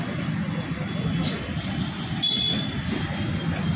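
Road traffic running steadily, with a short high-pitched horn beep about two and a half seconds in.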